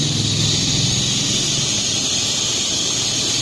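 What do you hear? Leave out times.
Hot-air plastic welding gun blowing a steady high hiss of hot air through its speed-welding nozzle while welding polypropylene filler rod.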